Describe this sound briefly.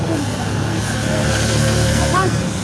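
A motor vehicle's engine running with a steady low hum, with indistinct voices in the background.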